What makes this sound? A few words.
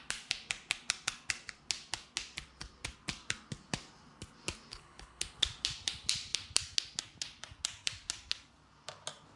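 hand slaps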